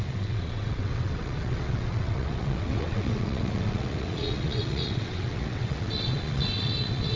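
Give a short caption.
Steady low rumble of street traffic, with background voices.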